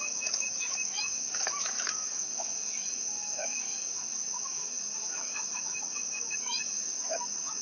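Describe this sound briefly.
Steady high-pitched drone of insects (crickets or cicadas), with a few faint chirps and clicks.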